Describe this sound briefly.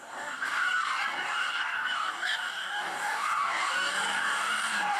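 Nissan S12 Gazelle drifting.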